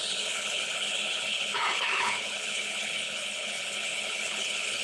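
Chopped beans and carrots sizzling in hot oil and masala in an aluminium pressure cooker, a steady hiss, with a brief clatter about two seconds in.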